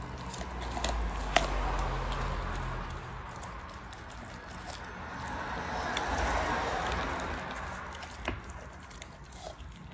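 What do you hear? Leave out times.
American bulldog licking and chewing a chunk of raw meat.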